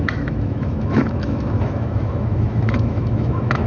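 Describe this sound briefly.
Hands working on an industrial sewing machine's control box as it is taken apart: scattered light clicks and knocks of plastic and metal parts, over a steady low background rumble.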